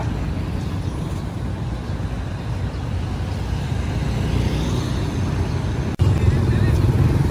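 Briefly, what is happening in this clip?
Street traffic: motorbike and car engines running past in a steady low rumble.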